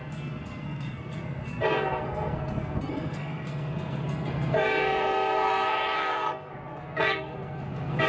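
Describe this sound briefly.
Metra MP36 diesel locomotive's air horn played in a pattern.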